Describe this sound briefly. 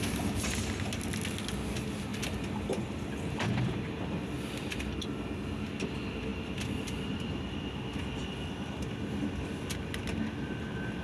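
Cabin noise of an Al Boraq high-speed train (Alstom Euroduplex double-decker) running along the line: a steady rumble.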